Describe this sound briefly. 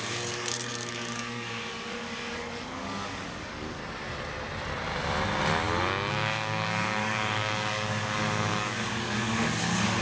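Several vintage two-stroke snowmobile engines racing, their pitch climbing and dropping over and over as the sleds accelerate out of turns and back off into them, with more than one engine heard at once.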